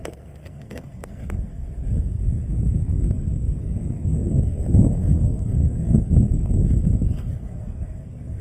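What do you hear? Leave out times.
Footsteps crunching on loose rock and gravel, with wind buffeting the microphone.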